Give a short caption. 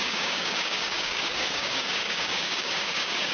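Waterfall pouring and splashing steadily: an even, rushing hiss with no change in level.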